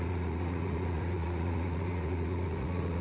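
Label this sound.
bulldozer engine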